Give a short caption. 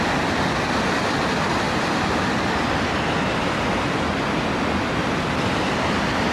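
Steady rushing water from a small waterfall and fast river.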